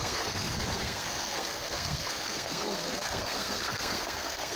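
Shallow river water running over stones, with splashing as a man wades in it and gathers in a cast net.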